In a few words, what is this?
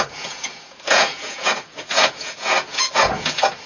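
knife cutting rope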